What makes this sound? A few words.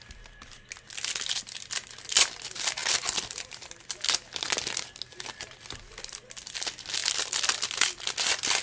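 card pack wrapper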